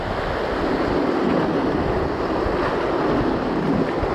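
Sea waves washing and breaking against shoreline rocks, a steady rushing surf, with wind buffeting the microphone.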